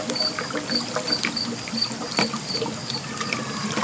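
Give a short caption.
Dry ice pieces dropped into warm water in a PVC pressure chamber, bubbling and fizzing faintly as they sublimate, with a few light clicks as pieces go in.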